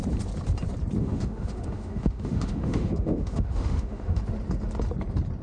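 Engwe Engine X electric fatbike climbing a steep slope under motor assist: its fat tyres rolling and the bike clattering over uneven ground in quick, irregular knocks, with wind rumbling on the microphone.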